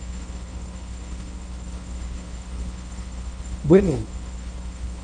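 Steady low electrical hum, with one short spoken word about four seconds in.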